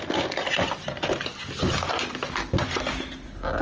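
Foil trading-card booster-pack wrappers crinkling and rustling as packs are handled and opened, in a string of irregular sharp crinkles and snaps.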